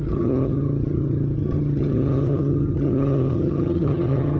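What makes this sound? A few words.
dirt bike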